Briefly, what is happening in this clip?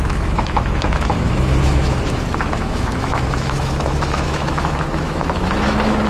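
GMC Sierra 2500HD pickup's engine running as the truck drives off on gravel.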